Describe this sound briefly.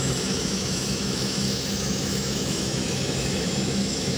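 Convair 580's two Allison turboprop engines running steadily, with the propellers turning.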